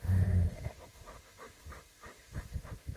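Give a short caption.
German Shepherd panting in quick, even breaths.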